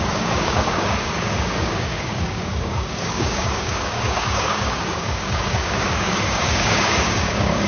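Small waves washing onto a sandy shore, the wash swelling and easing every few seconds, over a steady low rumble.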